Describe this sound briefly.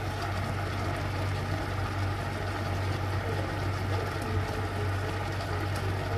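Masala gravy simmering and sizzling around a whole chicken in an iron kadai, a steady fine crackle over a low steady hum, with a few faint ticks of tongs against the pan.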